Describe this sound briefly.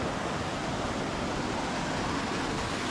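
River water rushing, a steady even hiss with no break.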